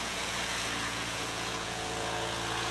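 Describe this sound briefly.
Single-engine light aircraft's piston engine and propeller running at idle.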